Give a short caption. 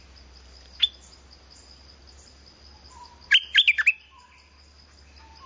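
Bulbul calling.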